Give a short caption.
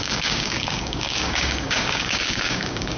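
Thin plastic food wrapper crinkling as it is handled and picked open, in quick irregular crackles.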